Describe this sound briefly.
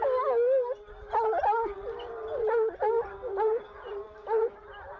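A pack of Grand Bleu de Gascogne hounds giving tongue on the hare's line.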